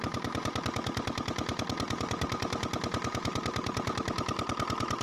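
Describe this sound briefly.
Miniature model diesel-engine water pump running.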